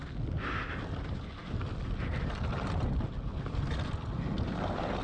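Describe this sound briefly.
Scott Scale 970 hardtail mountain bike rolling down a dirt trail: wind rushing over the microphone and tyre rumble, broken by frequent irregular knocks and rattles as the bike goes over bumps.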